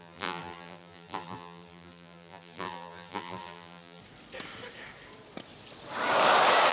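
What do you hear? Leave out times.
Tennis rally.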